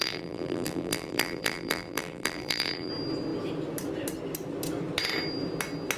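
Hand hammer striking a red-hot S-hook on a steel anvil face, quick light blows at about four half a second in short runs, several of them leaving a clear metallic ring. The hook's curl is being shaped hot.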